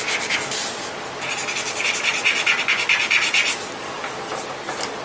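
A rolled-paper blending stump rubbed quickly back and forth under firm pressure over layered colored pencil on paper, blending the wax layers and flattening the paper's tooth. The fast, even strokes pause briefly about a second in and stop about two-thirds of the way through.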